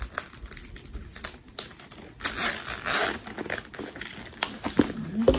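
Handling of a fabric-covered zip wallet and a bag: rustling and crinkling with many small clicks of zipper and hardware as items are moved, heaviest about halfway through. A short vocal sound near the end.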